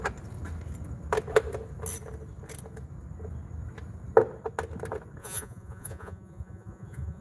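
Scattered sharp metallic clinks and taps of a small socket wrench handled on the plastic engine cover's bolts, about a dozen at irregular intervals.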